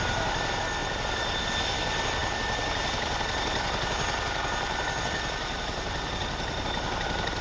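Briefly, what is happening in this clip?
Boeing CH-47F Chinook helicopter running on the ground with its twin rotors turning: a steady rushing rotor noise under a constant high turbine whine from its two T55 turboshaft engines.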